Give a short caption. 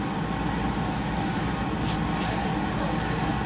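A steady mechanical hum fills the room, with denim jeans rustling and sliding on the table as they are folded.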